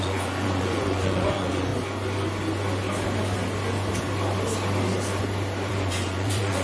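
Indistinct chatter of a gathered crowd over a steady low hum.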